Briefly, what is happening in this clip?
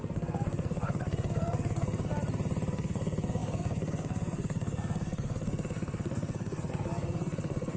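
Small engine running steadily at a constant speed with a fast, even beat, as of a pump engine draining the pond.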